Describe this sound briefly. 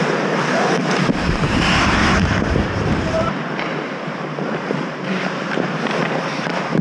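Ice hockey play around the goal: skates scraping and carving the ice, with sharp cracks from sticks and the puck.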